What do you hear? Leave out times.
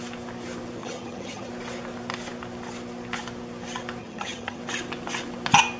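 Objective lens being screwed out of a rifle scope tube by gloved hands: faint scratchy rubbing and small clicks of the threads and rubber gloves.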